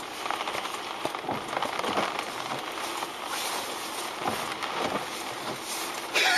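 Rain pattering on a car's roof and windshield, heard from inside the car: a steady hiss with many small taps. Near the end a louder, pitched sound cuts in.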